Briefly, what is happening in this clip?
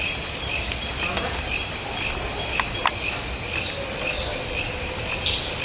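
Nocturnal insect chorus: several insects trilling steadily at high pitch, one of them in an even pulse, with scattered sharp clicks now and then.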